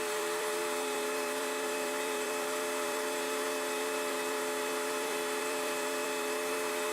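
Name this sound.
router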